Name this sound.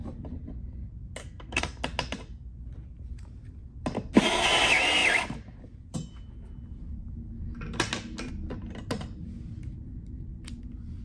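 electric screwdriver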